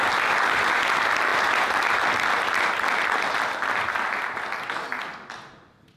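Audience applauding, a dense patter of many hands that fades away about four and a half to five and a half seconds in.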